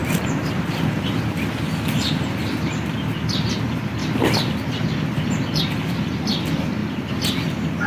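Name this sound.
leaves rustling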